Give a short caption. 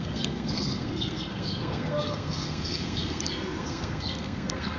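Small birds chirping in the background, a busy run of short high calls that each fall in pitch, over a steady low murmur.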